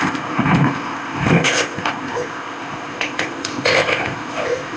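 Scattered sharp clicks and light knocks from hands working at a stopped industrial sewing machine, setting the fabric and metal parts around the presser foot, with a cluster of clicks about three to four seconds in.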